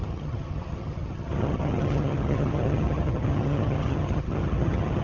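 Steady wind noise on the microphone, a low rumble with a hiss over it, growing louder about a second in.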